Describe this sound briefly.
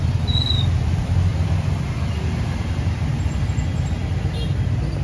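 A cleaver chopping roast goose on a thick wooden chopping block.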